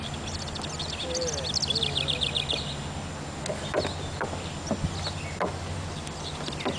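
A horse's hooves knock sharply on a wooden teeter-totter plank as it walks across and steps off, four or five separate knocks in the second half. Earlier, a bird trills briefly.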